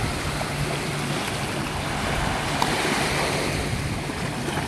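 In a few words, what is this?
ocean waves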